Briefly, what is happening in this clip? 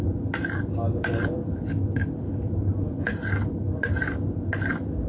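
Small knife blade clicking against a ceramic plate as it cuts set green gulaman jelly into thin strips.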